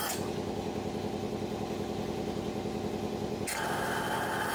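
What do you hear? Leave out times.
Suzuki K6A 658 cc three-cylinder engine idling steadily.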